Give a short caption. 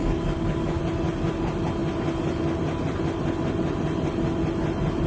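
Washing machine in its spin cycle: a steady motor hum over a low rumble, the machine shaking hard as the drum spins.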